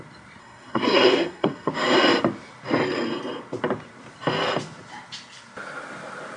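Ceramic plate being slid and turned on a wooden table, scraping: four short scrapes about a second apart.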